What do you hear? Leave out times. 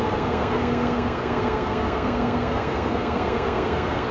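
Train running: a steady rumble with a humming tone that comes and goes.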